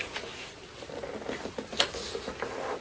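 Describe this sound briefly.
Green cardstock being handled and folded on a paper trimmer's board: faint rustling of paper with a few scattered light clicks and taps.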